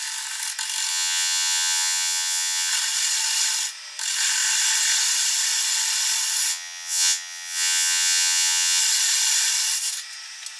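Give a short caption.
Parting tool cutting grooves into a spinning cedar blank on a wood lathe.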